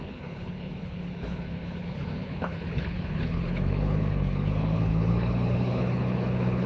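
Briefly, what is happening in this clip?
JCB backhoe loader's diesel engine working under load as the machine pushes soil with its front bucket.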